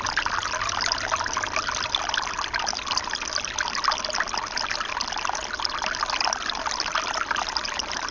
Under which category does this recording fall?
Soundscapes > Nature